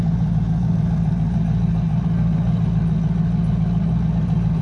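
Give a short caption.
Two boosted drag cars, a Fox-body Mustang and a turbocharged Chevy S10 pickup, idling loudly side by side at the line.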